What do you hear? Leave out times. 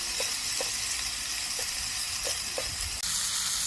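Pork jowl (hangjeongsal) sizzling on an electric grill: a steady frying hiss with small pops of spattering fat here and there.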